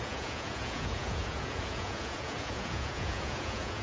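Landslide: rock and earth pouring down a hillside, a steady rushing roar over a deep rumble.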